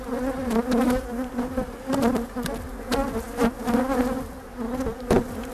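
Many honeybees buzzing around an open hive: a steady, dense hum of wingbeats. A few sharp knocks sound over it, the loudest about five seconds in.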